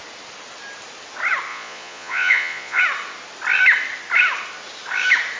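An animal calling: six short pitched calls, each under half a second, spaced roughly half a second to a second apart, beginning a little under one and a half seconds in.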